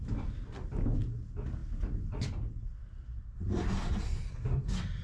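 Irregular knocks and handling noise, with a short scraping rustle about three and a half seconds in.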